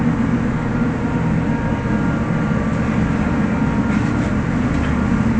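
Ship's engine-room machinery running: a steady low drone with faint steady whining tones above it.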